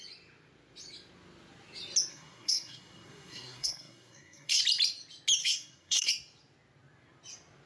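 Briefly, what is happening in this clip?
Lovebird calling in quick runs of short, shrill chirps.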